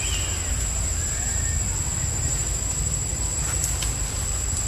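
Forest ambience: a steady low rumble and a thin, constant high-pitched whine, with two faint short chirps in the first two seconds.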